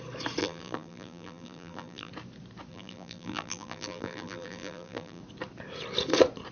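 Close-miked mouth sounds of eating spicy soft-tofu ramen: small wet clicks of chewing noodles and soft tofu, with one louder burst about two-thirds of the way through as noodles go into the mouth.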